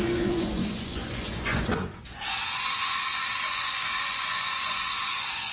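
Flood coolant spraying and splashing inside a CNC mill's enclosure while it drills locating holes. A sharp click about two seconds in, after which a steady high hiss carries on.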